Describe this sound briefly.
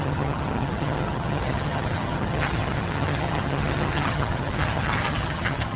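Vehicle and road-traffic noise: a steady low rumble with scattered faint clicks.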